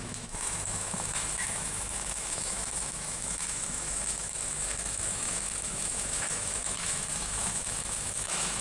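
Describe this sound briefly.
Fatty meat sizzling and crackling on a wire grill rack over a gas burner, with many small pops of spitting fat.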